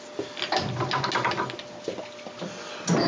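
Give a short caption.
Metal clicks and clunks as a tool holder is set onto the lathe's tool post.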